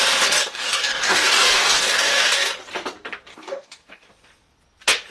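Steel floor jack being pulled out across a concrete driveway, a loud rattling scrape for about three seconds. It is followed by a few light knocks and two sharp metal clanks near the end.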